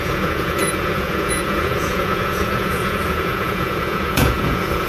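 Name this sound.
saucepan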